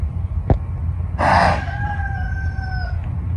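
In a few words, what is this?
horse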